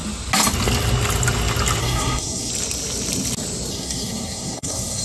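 A sharp knock as a blue plastic watering can is grabbed, under half a second in, then water running and pouring from the can.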